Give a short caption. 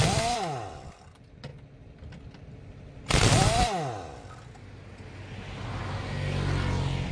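Trolley-mounted pneumatic impact wrench loosening truck wheel nuts.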